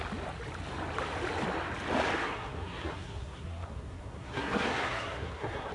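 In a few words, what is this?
waves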